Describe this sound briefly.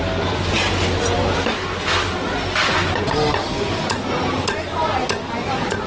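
Cleaver chopping on a wooden block: a run of sharp knocks, a few scattered.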